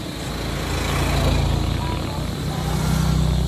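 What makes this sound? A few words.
motorcycle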